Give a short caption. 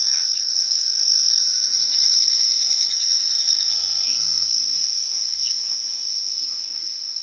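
Dawn chorus of crickets: one continuous, steady high-pitched trill.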